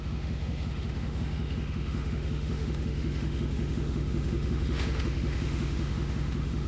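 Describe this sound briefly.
Chevrolet Z71 pickup's engine running steadily at low revs as the debris-loaded truck creeps forward, a deep, even rumble.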